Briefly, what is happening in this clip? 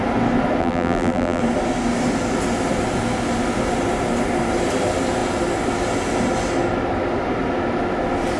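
Tsukuba Express electric commuter train running along the line, heard from inside the cab.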